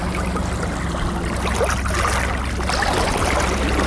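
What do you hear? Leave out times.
Splashing, washing water over a steady low rumble.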